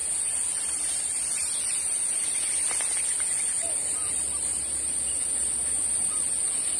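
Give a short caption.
Open-air bird calls over a steady high-pitched hum.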